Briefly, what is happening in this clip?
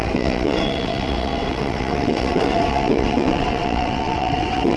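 JR West 223 series electric train pulling out of the station past the platform: its wheels clack over the rail joints in quick pairs as each bogie crosses, under a motor whine that rises slowly as it gathers speed.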